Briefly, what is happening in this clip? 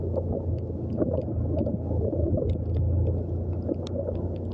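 Motorcycle engine running steadily while riding over a wet, potholed road, with scattered clicks and knocks from the rough surface.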